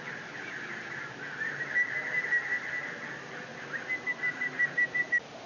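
Whistling: two runs of short, quick notes on one high pitch, each run a second or more long, over a steady high-pitched background hum.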